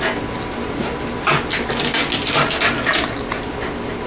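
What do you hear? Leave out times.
Pembroke Welsh corgi's claws scratching at a homemade nail-file board of sandpaper-like stair-tread strips, filing her own nails.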